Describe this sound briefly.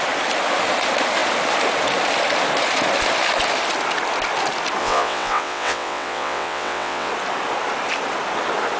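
Shallow river rushing over rocks and small rapids: a steady wash of flowing water.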